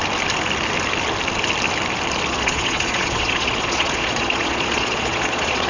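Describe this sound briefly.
Small garden pond fountain splashing steadily, fed by a pond pump.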